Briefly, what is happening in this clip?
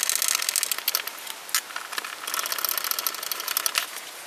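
A screwdriver driving small screws into a 3D-printed plastic speaker enclosure, in short bursts of ticking and scraping as the screws cut into the plastic.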